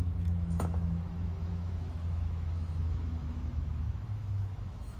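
A steady low engine-like rumble, as of a vehicle running nearby, easing off near the end. A single sharp click sounds about a second in.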